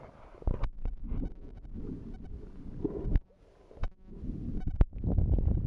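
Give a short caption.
Water sloshing and gurgling as heard by a camera held just underwater, an irregular low rumble broken by a few sharp clicks.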